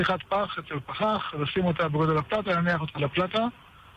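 Speech only: a man talking, with a thin, telephone-like sound, stopping shortly before the end.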